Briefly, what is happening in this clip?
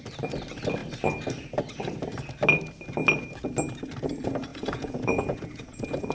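Bullock cart rolling along a dirt lane.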